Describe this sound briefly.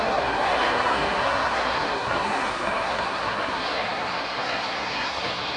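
Airbus A330-941 (A330neo) jet engines, Rolls-Royce Trent 7000s, at takeoff thrust during the takeoff roll: a steady roar that slowly fades as the airliner moves away.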